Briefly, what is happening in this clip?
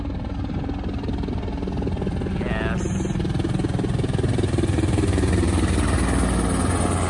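Helicopter flying low and approaching overhead, its rotor chop growing steadily louder.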